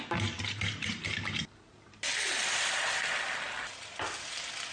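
Quick clicking of a fork against a bowl as eggs are beaten, then about two seconds in a sudden sizzle as the egg goes into a hot frying pan, the sizzle easing off toward the end.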